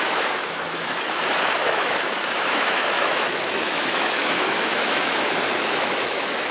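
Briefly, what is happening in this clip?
Water rushing and splashing along the hull of a sailing yacht under way, with wind on the microphone; the wash swells and eases unevenly.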